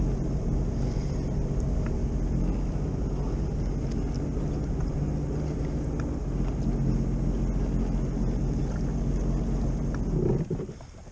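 2021 Sea-Doo Fish Pro personal watercraft's Rotax three-cylinder engine running steadily at low speed, then dropping away suddenly about ten seconds in.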